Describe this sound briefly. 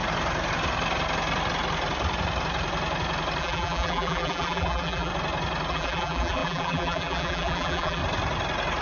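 Tractor engine running steadily.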